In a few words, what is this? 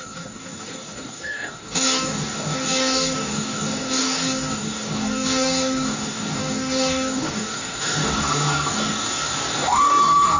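shop vacuum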